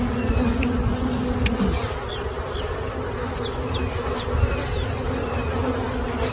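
Honeybees buzzing steadily around an open hive, a continuous hum over a low rumble.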